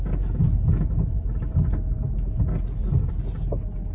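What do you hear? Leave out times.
Minivan rumbling as it rolls slowly over a dirt and gravel lot, with scattered knocks and crunches from the tyres.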